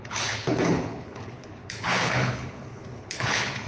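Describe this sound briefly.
Small blue RC crocodile boat's electric motor and propeller churning bathtub water under throttle.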